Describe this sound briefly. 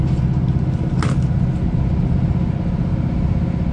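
Class 156 Super Sprinter diesel multiple unit heard from inside the passenger saloon: its underfloor Cummins diesel engine running under power as the train pulls away, a steady hum.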